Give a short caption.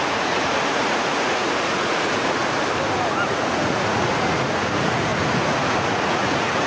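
Ocean surf breaking and washing in, a steady, loud hiss of rushing water.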